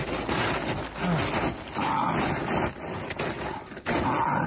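Plastic tarp crinkling and rustling under a Dutch Shepherd puppy as it tugs on a bite pillow in protection bite work, with dog growling mixed in.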